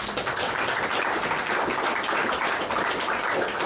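Audience applauding: many hands clapping together in a dense, even patter that starts suddenly.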